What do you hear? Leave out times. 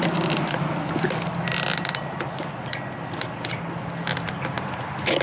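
Hands forcing a clamped rubber boot off a quad's carburetor: scattered small clicks, creaks and rubbing.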